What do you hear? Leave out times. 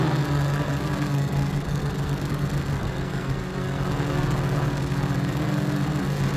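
Small electric quadcopter's motors and propellers whining steadily.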